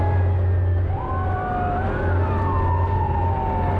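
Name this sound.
siren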